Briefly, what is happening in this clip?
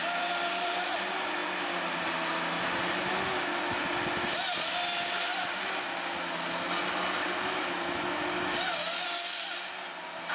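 Tigercat tracked harvester's diesel engine running steadily under hydraulic load while its Waratah 624 harvesting head processes pine stems.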